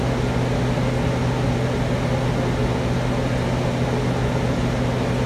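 Spirit box scanning radio stations: a steady hiss of static over a constant low hum.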